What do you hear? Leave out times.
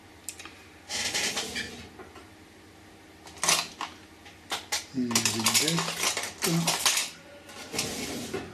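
Small objects being picked up and set down on a hard worktable: scattered sharp clicks and knocks with short bursts of rustling and scraping in between.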